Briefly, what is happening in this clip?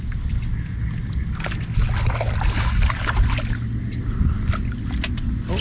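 Small fishing boat drifting on calm water: a steady low rumble of wind and water against the hull, with a few scattered knocks on board and brief faint voices.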